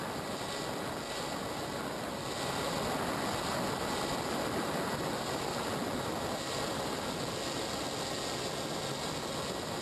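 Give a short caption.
Steady whir of a small radio-controlled aircraft's electric motors and propellers, heard from on board.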